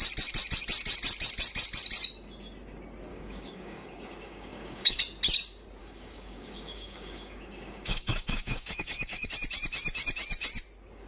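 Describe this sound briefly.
Male olive-backed sunbird singing hard in the wild-bird 'ngalas' style.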